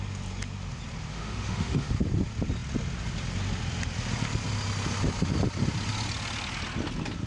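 Engine of an ex-military Land Rover Lightweight running as it drives up rough ground toward and past close by, growing louder to about five and a half seconds in and then easing. A few short low thumps come in around one and a half to two and a half seconds in and again at four and a half to five and a half seconds in.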